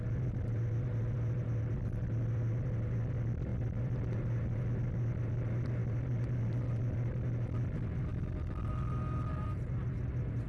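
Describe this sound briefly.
Maruti Wagon R Stingray's engine and road noise heard inside the cabin at a steady highway cruise of about 120–140 km/h: a constant low drone.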